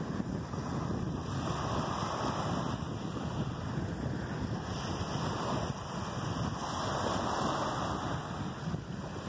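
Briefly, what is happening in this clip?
Small ocean waves breaking and washing up over a sandy beach.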